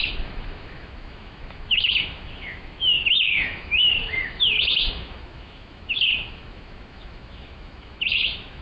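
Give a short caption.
Several birds chirping.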